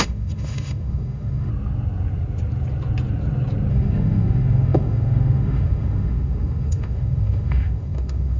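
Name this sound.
fuse box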